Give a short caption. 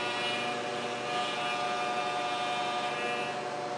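End mill on a milling machine cutting an aluminium block: a steady whine of several held tones under a hiss of cutting noise.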